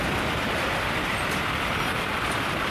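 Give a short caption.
Airbus A319CJ twin-engine jetliner at takeoff thrust as it lifts off and climbs away: a loud, steady jet rumble.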